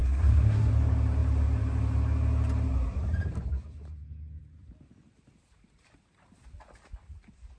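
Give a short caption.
Open safari vehicle's engine running as it drives off-road through bush, with scattered knocks and rattles.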